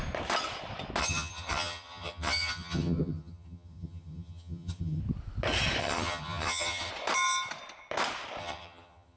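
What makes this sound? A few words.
gunshots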